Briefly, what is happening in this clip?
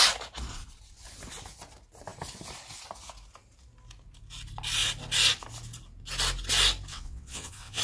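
Victorinox Huntsman pocketknife blade drawn across a wetted fine sharpening stone in a series of short scraping strokes, the finishing passes of the sharpening. The strokes are irregular.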